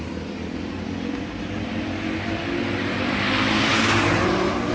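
Road vehicles' engines running and growing louder, with one vehicle passing close by about four seconds in.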